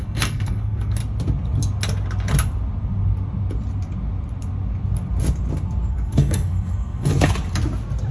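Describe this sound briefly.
Keys jangling and a key working a door lock: a run of sharp metallic clicks and rattles.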